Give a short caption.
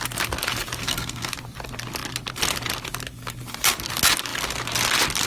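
Clear plastic bag crinkling and rustling as it is handled and opened to take out a rubber hose.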